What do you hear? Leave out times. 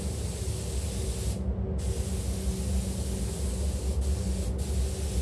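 Compressed-air spray gun hissing as glass coating is sprayed onto a car's bodywork.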